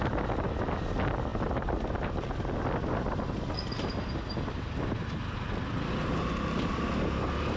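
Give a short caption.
Wind buffeting the microphone on a moving Honda Navi scooter, over the steady running of its small single-cylinder engine, whose pitch rises and falls faintly in places.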